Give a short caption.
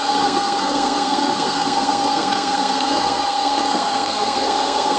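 Milling machine spindle running with an end mill side-cutting two mild steel blocks clamped together, squaring them off: a steady whine with the rough hiss of the cut.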